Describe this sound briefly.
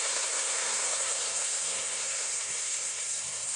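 Lemon juice poured into a pan of hot tempering oil, sizzling.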